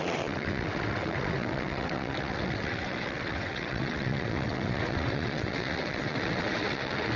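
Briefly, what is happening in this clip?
Ocean surf washing onto the shore, with wind buffeting the microphone.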